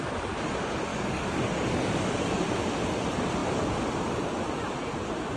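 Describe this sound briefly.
Small sea waves breaking and washing onto the shore.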